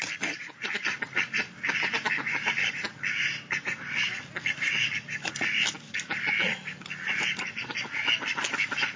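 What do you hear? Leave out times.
A flock of domestic ducks quacking over and over, with occasional knocks of a cleaver cutting fish on a wooden chopping block.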